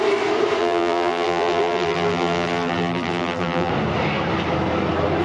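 A field of late model stock cars racing past, their V8 engines blending into one loud, steady drone. The engine notes drift slightly up and down as the cars go by.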